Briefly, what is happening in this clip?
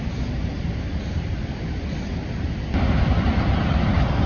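Fire apparatus diesel engines running steadily and loudly while pumping water to an aerial ladder's master stream. The overall sound shifts in level a few times.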